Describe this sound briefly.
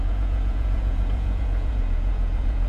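Heavy earthmoving machine's diesel engine running steadily, a deep even drone with little change in pitch or level.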